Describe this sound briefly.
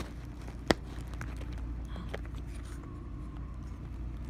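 Glossy plastic makeup bag and its packaging handled.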